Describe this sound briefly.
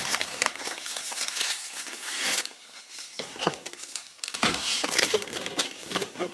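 A subwoofer's cardboard shipping box and its packing being opened by hand.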